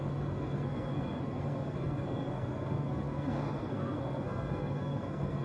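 Steady outdoor background noise with a low hum, and a brief faint sound about three and a half seconds in.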